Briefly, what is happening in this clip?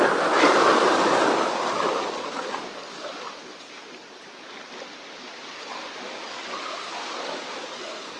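Small waves breaking and washing up a sandy shore among rocks.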